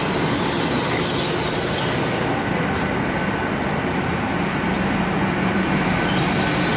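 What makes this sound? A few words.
train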